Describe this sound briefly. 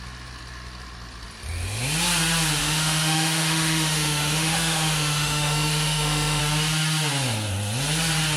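Husqvarna 572 XP two-stroke chainsaw idling.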